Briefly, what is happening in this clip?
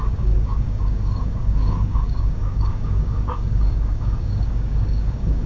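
Night ambience: crickets chirping in a fast pulsing trill over a low steady rumble.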